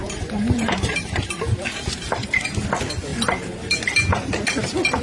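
A spoon stirring in a cooking pot and knocking against it: a series of irregular sharp knocks and clinks, roughly one every half second to second.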